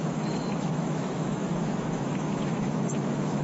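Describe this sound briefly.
A squirrel feeds on birdseed right beside the microphone, giving faint scattered high clicks over a steady outdoor hiss.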